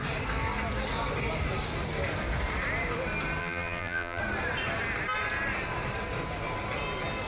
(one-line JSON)
{"title": "Sao Paulo, walking down the street", "latitude": "-23.54", "longitude": "-46.63", "altitude": "742", "timezone": "Europe/Berlin"}